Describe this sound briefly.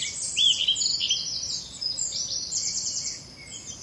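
Outdoor nature ambience: small birds chirping.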